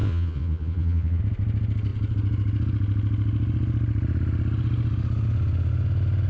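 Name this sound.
motorcycle engine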